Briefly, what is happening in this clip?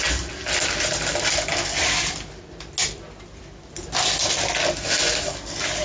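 Soft rustling and crinkling of a plastic container of chocolate shavings being handled while the shavings are sprinkled by hand.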